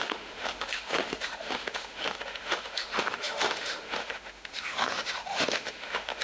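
Crunching and crackling of a block of frozen shaved ice being bitten and chewed, a quick irregular run of crisp crunches several times a second.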